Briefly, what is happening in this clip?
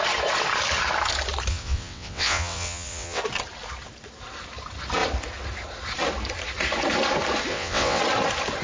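A topwater lure jerked across a river's surface, splashing and ploshing again and again as it is retrieved.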